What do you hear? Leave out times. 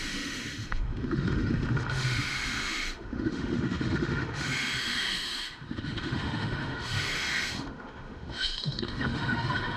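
Scuba diver breathing through a regulator underwater.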